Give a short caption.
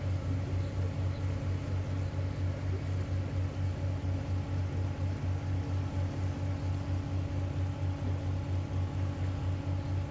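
River cruise boat's engine running at a steady speed, heard on board as a deep, fast-throbbing hum with a few steady higher tones over it.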